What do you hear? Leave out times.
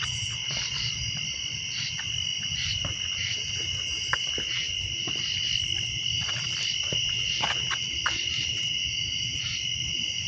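Crickets trilling in a steady, continuous high-pitched night chorus, over a faint low rumble.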